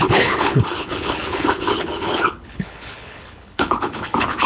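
A scraper rubbing softened decal adhesive off the plastic control-panel fascia of a Fisher & Paykel Smart Drive washing machine, a quick scratchy scraping. It pauses for about a second past the middle, then starts again.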